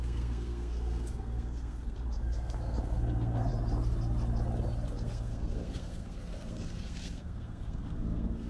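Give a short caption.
A steady low engine hum with several even tones, running throughout over faint outdoor background noise.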